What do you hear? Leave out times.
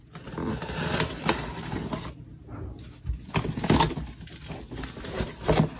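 Hands unboxing a cardboard shipping box: a clear plastic packing-list pouch and tape crinkling and peeling off, cardboard flaps being pulled open, with scattered sharp clicks and knocks.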